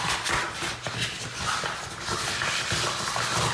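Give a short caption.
Rubber-gloved hands squeezing and stirring a sponge through thick, foamy paste in a sink: continuous wet squishing and squelching, thick with small crackling clicks.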